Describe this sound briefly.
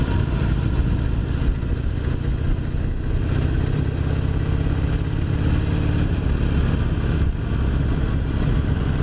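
Harley-Davidson XL883C Sportster's air-cooled 883 cc V-twin running on its standard exhaust pipes while the bike cruises, a steady low engine note with road noise.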